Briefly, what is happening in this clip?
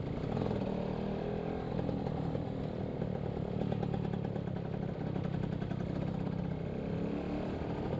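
Yamaha SS motorcycle engine running under way, with steady wind and road noise on the microphone.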